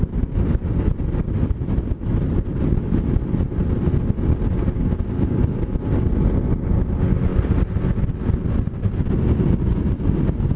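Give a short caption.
Kawasaki motorcycle at cruising speed: heavy wind buffeting on the rider-mounted microphone, with the engine's steady drone beneath it.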